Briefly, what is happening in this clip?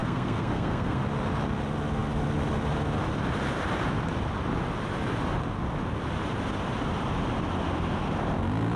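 Off-road vehicle engine running hard, its pitch rising and falling as the throttle opens and closes, with wind noise on the microphone.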